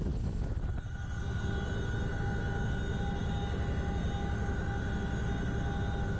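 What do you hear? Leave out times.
CH-47F Chinook's tandem rotors and twin turboshaft engines running loud and steady in a low hover, with rotor-wash rushing over the open crew door.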